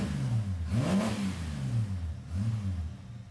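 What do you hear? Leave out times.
Holden Kingswood race car's engine idling.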